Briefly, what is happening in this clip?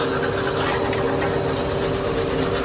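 Teeth being brushed with toothbrushes over a steady rushing noise with a constant low hum in a small tiled bathroom.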